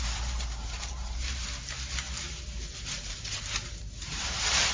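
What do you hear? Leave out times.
Cut white paper streamers on a sinjangdae bamboo spirit pole rustling and crinkling as they are fluffed and untangled by hand and the pole is turned, in irregular bursts.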